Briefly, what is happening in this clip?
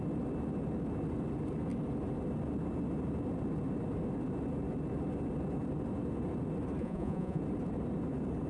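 Steady cabin noise of an Airbus A320 in flight, heard from a window seat: the drone of the jet engines and rushing airflow, with a thin steady high whine over it.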